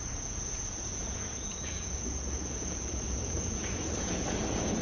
Zombie West, Wildwood, Missouri, USA - Zombie West
Mountain biking specters captured descending into a holler of the Zombie West Trail. Trail adjacent to the old Lawler Ford Road, considered to be one the the most haunted roads on Earth.
Recording device cradled in a root wad.